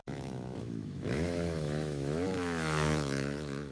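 Dirt bike engine revving hard under acceleration, its pitch climbing, dipping and climbing again, after a brief dropout just after the start.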